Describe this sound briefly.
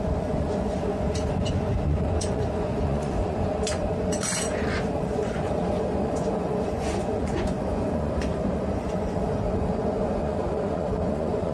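Steady machine hum with a few sharp metallic clinks of blacksmith's tongs and a top tool set down on a steel die block.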